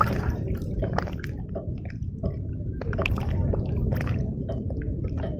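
Green mussels being pulled off shoreline rocks by hand, their shells giving irregular sharp clicks and crunches over a faint low background noise.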